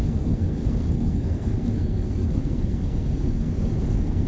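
Steady low rumble of a jet airliner's cabin in flight, the engines and rushing airflow heard from a window seat.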